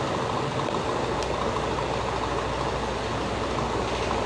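Steady low mechanical hum with hiss, and a faint click about a second in.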